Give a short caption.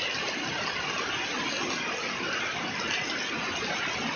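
Heavy rain falling steadily on shrubs, paving and clay water jars: an even, unbroken hiss of falling and splashing water.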